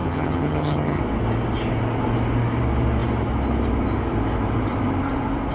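Steady low road and engine rumble inside the cabin of a car cruising on a highway.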